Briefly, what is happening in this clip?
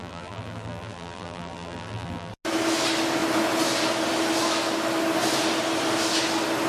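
Low, steady rumble.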